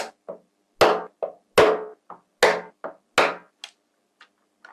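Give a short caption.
Small magnet balls clicking sharply together as slabs of them are pressed onto a stack, in irregular bunches of clicks.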